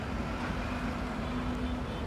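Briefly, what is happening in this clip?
Steady low rumble of outdoor road traffic.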